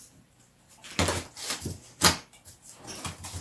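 Scissors cutting packing tape on a large cardboard box and the flaps being pulled open: a few short scraping, rustling bursts about a second in and again around two seconds, with lighter cardboard handling between.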